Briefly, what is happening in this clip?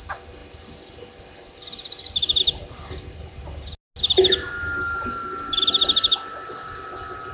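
Wild birds chirping.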